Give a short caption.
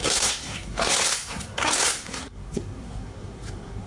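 Thick blue slime worked by hand in a plastic tub, giving a string of short, irregular squishing and crackling sounds, some in quick runs, with quieter gaps between.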